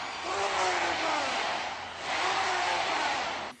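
Film soundtrack of someone fleeing through woodland undergrowth: a loud rustling hiss with a woman's short gasping cries about once a second, all cut off abruptly near the end.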